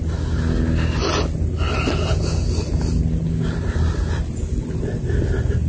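A person breathing close to a phone microphone while walking, with a few short breaths or sniffs over a low steady hum.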